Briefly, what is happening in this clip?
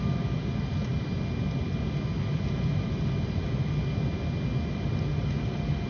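Jet airliner cabin noise on final approach: the engines' steady drone with a faint whine that slowly sinks in pitch.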